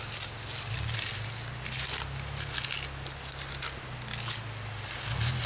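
Birch bark being scraped and peeled off a trunk by hand: a string of irregular, dry crackling and tearing scratches.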